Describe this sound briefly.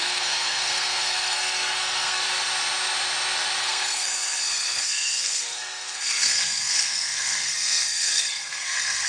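Evolution Steelsaw 1 metal-cutting circular saw spinning up with a rising whine and cutting through 5/16-inch mild steel plate, a loud high screech of the blade in the steel.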